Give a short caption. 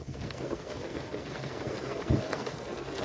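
Wind buffeting the microphone outdoors while a tornado is filmed: a ragged, steady rush with a low hum under it, and sharper gusts thumping on the microphone.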